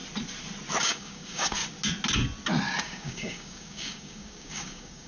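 Sharp metallic clicks and knocks of a brake caliper and hand tools being handled during a front brake pad change, a cluster of louder knocks in the middle.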